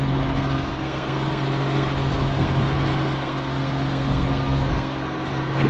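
A steady low mechanical drone holding one constant low pitch, unchanging throughout.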